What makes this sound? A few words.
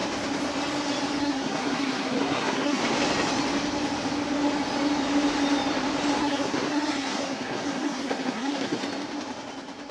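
freight train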